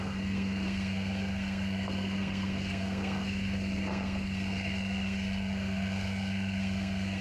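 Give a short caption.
Boat's inboard engine running steadily under way, a loud, even low drone.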